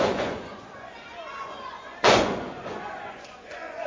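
A single sharp slam in a wrestling ring a little over two seconds in, the loudest sound here: a wrestler being struck or driven down onto the ring. Arena crowd murmur runs underneath.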